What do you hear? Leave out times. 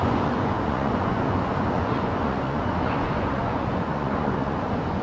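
Steady outdoor rumble as three coupled Class 450 Desiro electric multiple units approach along the main line.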